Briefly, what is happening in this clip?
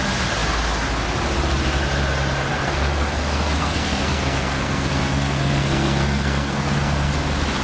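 A convoy of Ford Transit and VW T4 police vans driving past one after another on a wet road: steady hiss of tyres on the wet asphalt with the low hum of the engines rising and falling as each van passes.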